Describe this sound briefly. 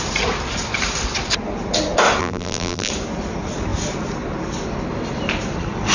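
Scattered knocks and clicks of kitchen work, such as cupboards, drawers and utensils being handled, in a small room.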